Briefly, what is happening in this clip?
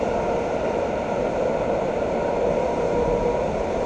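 Inside a Russian suburban electric train (elektrichka) running at speed: a steady rumble of wheels and running gear, with a motor whine that rises slowly in pitch as the train gathers speed.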